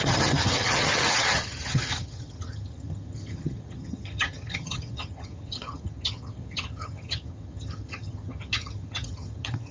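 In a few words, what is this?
chewing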